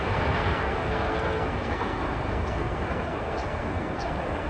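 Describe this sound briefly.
Tail of a long oil tank-wagon freight train rolling away over the rails.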